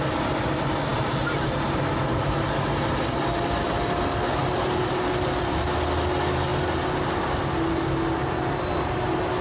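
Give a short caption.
Claas Jaguar 950 self-propelled forage harvester running as it chops maize: a steady machine drone with a held whine. A tractor pulling a silage trailer runs alongside it.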